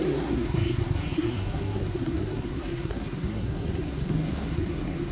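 Engine of a moving vehicle heard from inside it, running with a steady low rumble; its note changes a little past halfway through.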